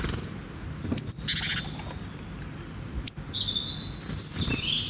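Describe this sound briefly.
Small birds chirping and twittering over and over, starting after a brief silence, with scattered sharp clicks and taps from handling a plastic battery holder and its wires.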